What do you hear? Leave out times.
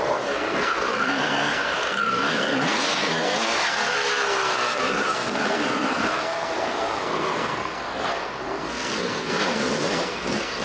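Off-road motorcycle engines revving up and down as dirt bikes ride past one after another, the pitch rising and falling again and again as the riders work the throttle through the trail.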